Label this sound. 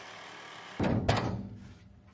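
grinder, sheet metal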